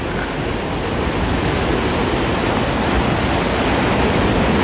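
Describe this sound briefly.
Pacific Ocean surf: waves breaking and washing in.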